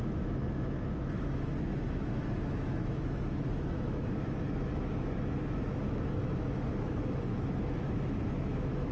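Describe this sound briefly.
Helicopter in flight heard from inside the cockpit: the engine and rotor make a loud, steady drone, with a faint high whine that comes and goes.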